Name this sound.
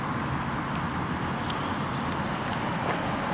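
traffic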